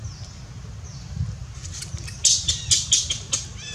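Juvenile long-tailed macaque giving a rapid run of short, high-pitched squealing screams for about two seconds in the second half, the last call arching down in pitch: the begging screams of a young macaque demanding to nurse from its mother. A low steady rumble lies underneath.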